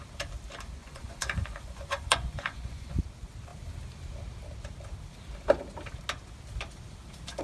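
Scattered light clicks and taps, about ten of them at irregular intervals, as a ground wire and cables are worked into a tight spot under the electric trailer jack's mounting base.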